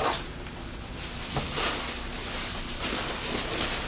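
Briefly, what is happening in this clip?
Bubble wrap and a thin plastic bag rustling and crinkling as hands handle them, with irregular short crackles.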